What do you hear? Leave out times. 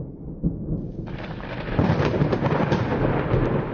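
Thunder: a low rumble.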